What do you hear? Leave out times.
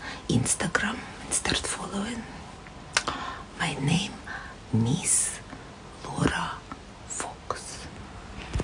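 A woman whispering close to the microphone, in short phrases with pauses.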